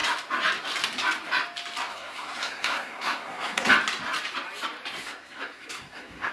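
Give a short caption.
Two English bull terriers wrestling in play: a dense, unbroken run of short, rough dog noises. It is good-natured play, not a real fight.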